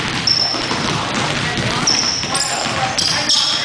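Sneakers squeaking on a hardwood gym floor and a basketball bouncing during a pickup game, with voices in the echoing gym. The short, high squeaks come more often in the second half.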